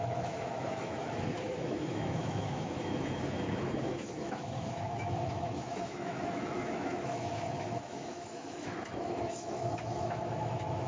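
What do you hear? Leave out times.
Kitchen towel roll production line running: a steady, loud mechanical clatter from the conveyors and packing machinery, with a few sharp clicks.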